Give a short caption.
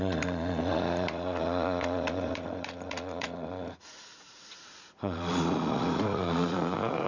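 A small machine's motor running in two bursts, a low steady hum with rapid clicking over it.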